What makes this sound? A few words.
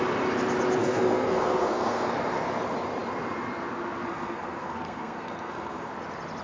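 engine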